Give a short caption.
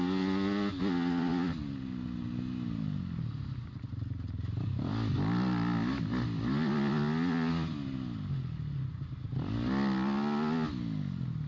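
Yamaha dirt bike engine under way on a trail.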